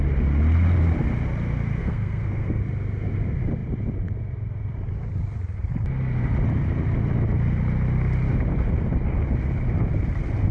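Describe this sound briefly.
Wind buffeting the microphone in gusts, over the steady rush of fast-flowing floodwater.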